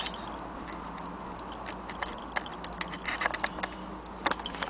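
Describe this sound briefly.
Irregular small metallic clicks and taps as fingers handle a thin steel pin and parts on a brass clock movement, over a steady low hum.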